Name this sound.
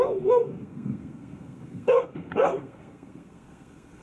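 dog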